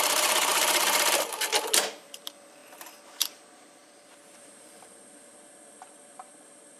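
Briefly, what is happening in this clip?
Industrial bar-tacking sewing machine stitching three bar tacks.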